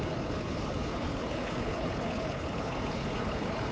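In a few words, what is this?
tractor engine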